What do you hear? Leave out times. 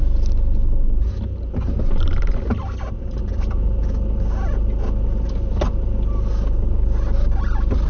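A Maruti Suzuki Baleno being driven, heard from inside the cabin: a steady low rumble of engine and tyre noise, with a few short clicks along the way.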